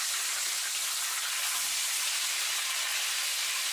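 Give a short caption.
Whole fish frying in shallow oil in a pan, a steady even sizzle.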